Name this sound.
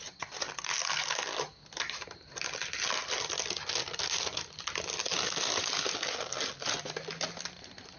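packaging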